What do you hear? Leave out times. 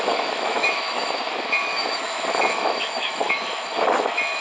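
Union Pacific EMD SD70M diesel locomotive standing at the head of a freight train, its engine running with a steady hum.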